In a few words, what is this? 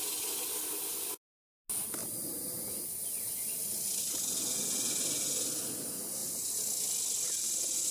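insects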